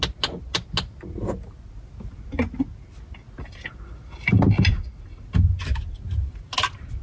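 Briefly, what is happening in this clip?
Cooking gear and small objects being handled.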